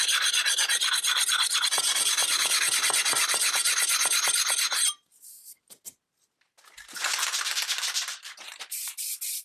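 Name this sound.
spray can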